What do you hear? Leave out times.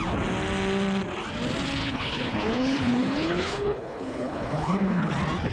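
Drift cars' engines revving hard, pitch sweeping up and down with each throttle stab and shift, over tyres squealing and skidding.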